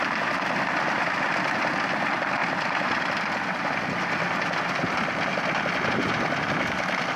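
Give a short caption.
Tractor running with a manure spreader working behind it: a steady, dense mechanical rumble full of fine rattling and clatter.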